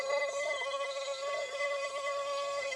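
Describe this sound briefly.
Federal Signal 2T22 dual-tone outdoor warning siren sounding a steady chord held at constant pitch and level, as a routine test signal.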